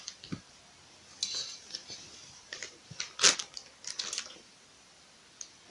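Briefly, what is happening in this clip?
Paper and plastic wrappers of a travel hygiene kit being handled and opened: scattered rustles and clicks.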